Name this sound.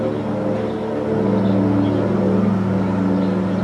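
propeller airplane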